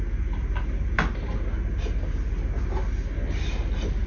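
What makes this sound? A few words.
handling clicks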